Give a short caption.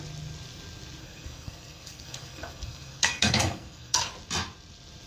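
A pot of sweet rice sizzling steadily on the stove.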